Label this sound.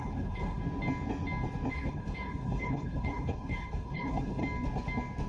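train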